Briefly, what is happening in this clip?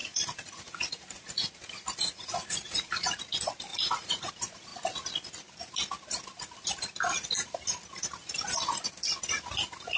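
Rain falling on a lawn and wet, puddled ground: a dense, irregular patter of individual drops, with scattered sharper ticks from drops landing close by.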